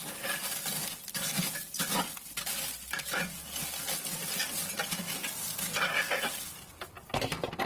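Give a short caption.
Leftover lump charcoal rattling and clinking as it is stirred around in a Kamado Joe ceramic grill's firebox to knock the ash off.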